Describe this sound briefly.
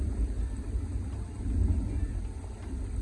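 Gusty wind buffeting the microphone: a loud, rough low rumble that swells and eases with the gusts as a storm builds.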